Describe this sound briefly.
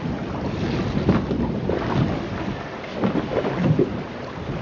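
Wind buffeting the microphone over water lapping at the hull of a small boat on a choppy sea.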